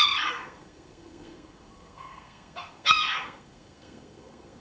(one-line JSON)
{"title": "Nullatanni, Munnar, Kerala, India - dawn in Munnar - over the valley 4", "date": "2001-11-05 06:29:00", "description": "dawn in Munnar - over the valley 4", "latitude": "10.09", "longitude": "77.06", "altitude": "1477", "timezone": "Asia/Kolkata"}